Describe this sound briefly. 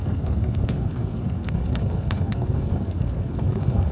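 Crackling fire: a steady low rumble with irregular sharp pops and crackles.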